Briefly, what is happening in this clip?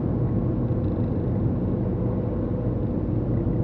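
Steady low rumble of a car's engine and tyres on the road, heard from inside the cabin while driving at about 50–60 km/h.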